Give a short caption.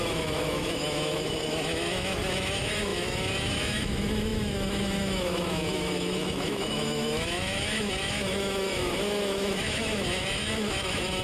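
125 cc KZ two-stroke shifter kart engine at full race pace, heard onboard, revving up and dropping back over and over as the kart accelerates and brakes through the corners.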